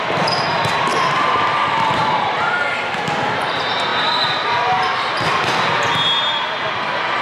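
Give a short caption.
Busy indoor volleyball court in a large echoing hall: a steady babble of players' and spectators' voices, with sneakers squeaking on the court surface and the sharp smacks of a volleyball being hit during a rally.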